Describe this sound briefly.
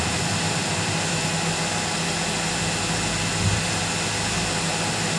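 Hot air rework gun blowing steadily, a low steady hum, as it heats a phone charging-port board to melt the solder under a newly fitted charging jack.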